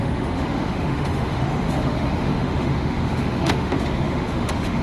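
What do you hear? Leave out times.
Steady low rumble of a fire engine's engine running at the scene.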